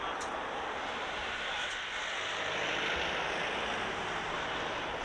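Jet noise from the four engines of a Boeing KC-135 Stratotanker as it touches down and rolls out on the runway, a steady rush that swells to its loudest about halfway through.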